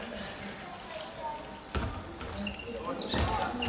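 Futsal ball thudding on a hardwood sports-hall court, one sharp thud about halfway through and more near the end, with short high shoe squeaks and players' voices echoing in the hall.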